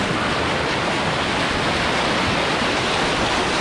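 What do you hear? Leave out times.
Whitewater rapids rushing and crashing close around a kayak.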